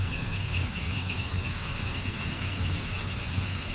茅埔坑, Taomi Ln., Puli Township - Insects called
Frogs chirping, Small road at night, Insects called
Nantou County, Puli Township, 桃米巷11-3號, 10 August 2015, ~20:00